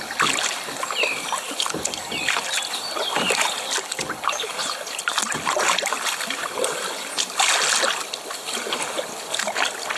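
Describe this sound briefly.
Solo canoe paddling on calm water: the paddle dips and pulls with irregular splashes and drips.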